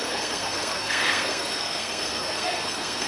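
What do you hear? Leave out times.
Open-air football match ambience: a steady, loud hiss throughout, with players' distant shouts and a few sharp ball kicks.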